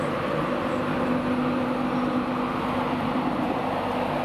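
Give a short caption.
LNER Class 91 electric locomotive and its Mark 4 coaches running past close by on the platform road: a steady electric hum with the rumble of wheels on rail.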